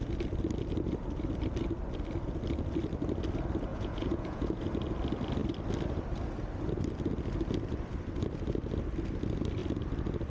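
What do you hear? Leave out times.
Steady rumble of bicycle tyres rolling over a paved and paving-stone surface, mixed with wind noise on the microphone, with small clicks and rattles scattered throughout.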